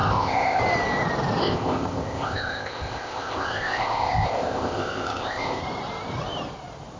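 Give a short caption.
Electric RC trucks running on a dirt track some distance off: brushless motors whining, their pitch rising and falling as the trucks speed up and slow down.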